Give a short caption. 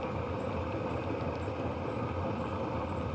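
Model train running steadily along the layout track, a continuous rolling rumble picked up from inside the moving train by an action camera in a waterproof case, which muffles it.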